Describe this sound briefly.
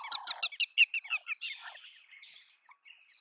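Red-wattled lapwing calling: fast runs of sharp, repeated high notes.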